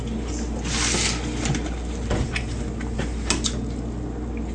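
A fork working food in a plastic takeout tray, quiet: a short rustle about a second in, then a few light clicks and taps.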